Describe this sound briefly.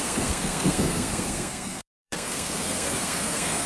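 Steady, loud rush of a tall waterfall plunging into a pool.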